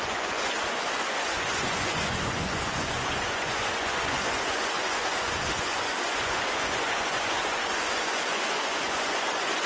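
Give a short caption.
Shallow, fast creek running steadily over its riffles, a constant rushing. Low rumbles of wind on the microphone come and go several times.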